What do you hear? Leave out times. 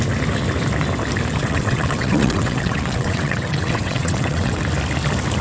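Crab curry boiling in the pan: a steady bubbling with many small pops.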